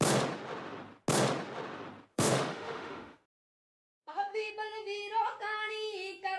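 Three loud gunshot-like bangs about a second apart, each echoing away over about a second. After a short silence, a girl starts singing about four seconds in.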